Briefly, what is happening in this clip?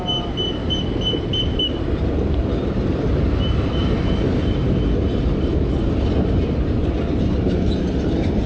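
A diesel-hauled train passing close by on the track.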